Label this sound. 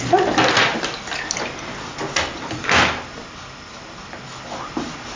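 water splash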